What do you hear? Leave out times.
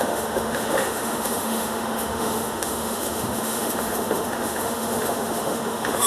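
Wooden craft stick stirring acrylic paint and Floetrol in a small plastic cup: soft, steady scraping against the cup.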